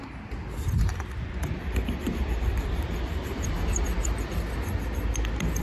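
Small handled roller rolled along bituminous flashing tape pressed onto an aluminium angle: soft rubbing and scratching, with a knock about half a second in and a sharp click near the end, over a low rumble.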